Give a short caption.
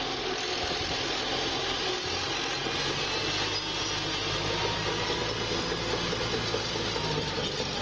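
Caterpillar crawler dozer's diesel engine running steadily under load as the machine climbs over a dirt pile on its steel tracks.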